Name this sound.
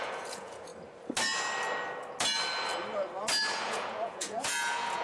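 revolver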